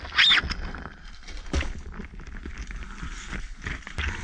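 Cardboard shipping box being pulled open by hand and its flaps folded back: irregular rustling and scraping of cardboard with small knocks.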